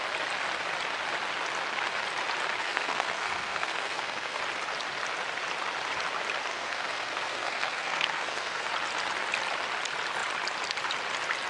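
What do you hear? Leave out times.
Water running down an open split-guadua bamboo channel and pouring from a wooden spout.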